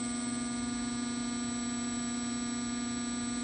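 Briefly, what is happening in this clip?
Steady electrical hum from an electric drive system running on a test bench: several fixed tones at once, a low hum loudest and a faint high whine above it, holding one pitch.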